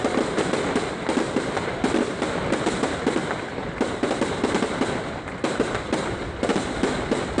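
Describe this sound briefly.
Fireworks display: a dense, continuous run of crackling pops and bangs.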